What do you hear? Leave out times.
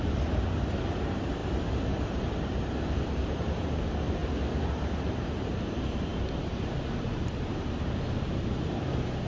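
Steady low mechanical rumble of running escalator and cable car station machinery, with a few faint clicks.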